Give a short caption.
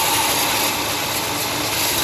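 Homemade bandsaw sawmill cutting through a large teak log: steady motor noise and blade hiss running on without a break.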